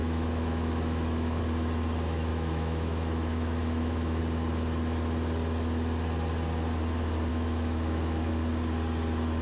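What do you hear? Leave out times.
Light single-engine propeller airplane in flight: the engine and propeller drone steadily at a constant pitch, with a wide rushing hiss over it.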